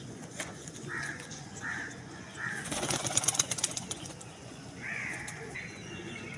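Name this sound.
pigeon wings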